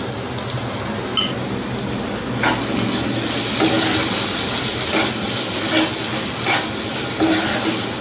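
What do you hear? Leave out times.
Chicken pieces sizzling in oil in a nonstick frying pan as they are stirred with a silicone spatula.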